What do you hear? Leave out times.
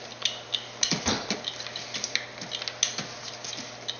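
A Weimaraner sniffing and mouthing at a stink bug: irregular short scuffs, clicks and smacks, some in quick clusters.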